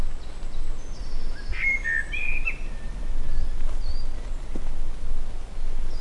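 Forest ambience: scattered short, high bird chirps, with a louder chirping call about one and a half seconds in, over a steady low rumble.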